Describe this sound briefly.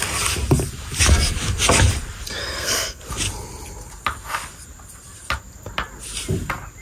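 Dice and plastic playing pieces of a Mensch ärgere dich nicht board game clicking and knocking on the board.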